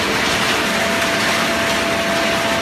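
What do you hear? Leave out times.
Fully automatic horizontal hydraulic baling press for waste cardboard running: a steady mechanical hum with several held tones over a noisy rush, shifting abruptly a few times.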